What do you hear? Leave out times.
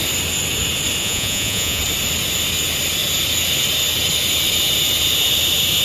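Evening insect chorus in the trees: a loud, steady shrill buzzing hiss that swells and eases slightly, with a higher, evenly pulsing trill above it.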